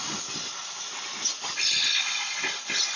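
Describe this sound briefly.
Hobart AirForce 40i plasma cutter cutting 3/16 steel plate: a loud, steady hiss of air and arc that starts suddenly, with scattered sharp pops.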